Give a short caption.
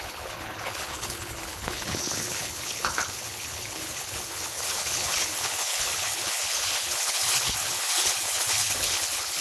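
Fresh tomato puree sizzling in hot oil with fried onions and garlic in a frying pan, a masala being cooked down.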